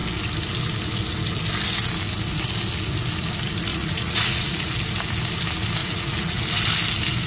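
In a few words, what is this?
frying fish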